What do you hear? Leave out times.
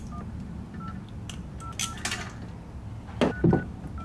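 Smartphone keypad dial tones as a phone number is tapped in: a string of short beeps, about eight of them, unevenly spaced, with light taps between.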